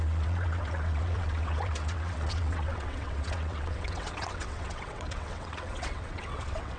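Shallow water trickling over pebbles, with small splashes and clicks of stones as a raccoon feels about in the shallows with its front paws. A low steady hum fades out about halfway through.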